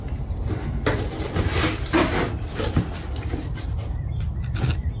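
Cardboard packaging being handled: faint rubbing with a few light knocks and scrapes as the cardboard insert of a subwoofer box is touched and moved.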